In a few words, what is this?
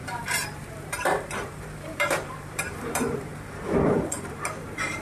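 spatula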